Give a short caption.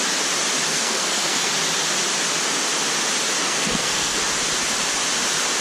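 Steady rush of flowing river water in a rocky canyon pool, loud and unbroken.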